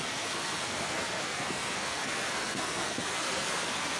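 Swollen, muddy river in flood rushing past: a steady, loud rush of turbulent water.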